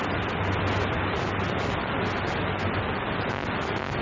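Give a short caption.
Steady hiss of an old 1930s optical film soundtrack, with a few short soft knocks.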